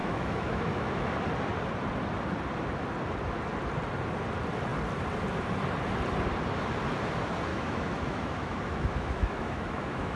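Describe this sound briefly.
Sea surf breaking and washing up a sandy beach.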